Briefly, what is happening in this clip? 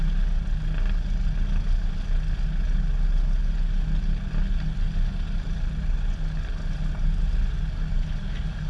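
Cessna 172SP's four-cylinder Lycoming IO-360 engine and propeller running steadily at low power with the plane standing still on the ground, at an even level throughout.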